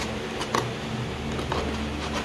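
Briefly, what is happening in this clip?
Cardboard keyboard box being handled and opened: scattered light taps and scrapes of cardboard.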